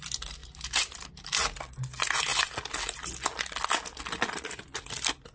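Foil wrapper of a Magic: The Gathering collector booster pack crinkling and tearing as it is ripped open by hand, in quick irregular crackles that stop shortly before the end.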